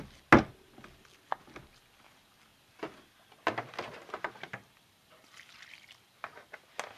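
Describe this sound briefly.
A wooden spoon stirring thick, overcooked hot-process lard soap paste in a ceramic crock-pot liner: irregular knocks of the spoon against the crock.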